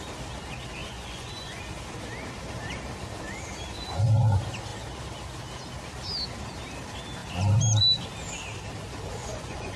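Bull moose (Eurasian elk) grunting angrily as a warning at people who disturbed it feeding: two loud, deep grunts about halfway through and a few seconds later, then a shorter, softer one near the end.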